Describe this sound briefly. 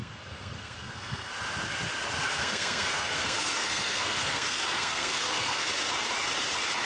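Freight train of grain hopper wagons passing close at speed.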